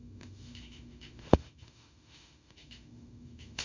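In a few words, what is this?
phone handling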